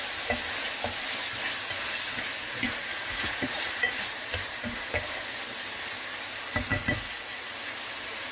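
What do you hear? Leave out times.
Beef and sliced onions sizzling in a nonstick skillet, a steady frying hiss that slowly fades. A wooden spoon stirring and scraping the pan gives scattered short knocks throughout.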